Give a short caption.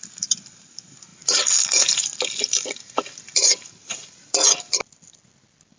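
A flat metal spatula scraping and stirring in a large aluminium wok, turning cumin seeds, bay leaves and dried red chillies that sizzle in hot oil.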